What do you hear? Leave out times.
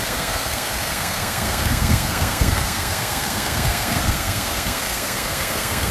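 Storm runoff from heavy rain pouring down tiered rock ledges in many small waterfalls: a steady rushing splash of water, with gusts of wind rumbling on the microphone.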